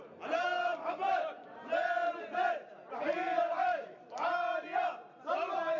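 Men chanting loudly at a traditional Arab wedding, in short shouted phrases about once a second, each a held note.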